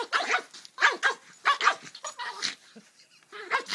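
Yorkshire terrier barking in play: quick clusters of short, sharp barks about once a second, with brief gaps between.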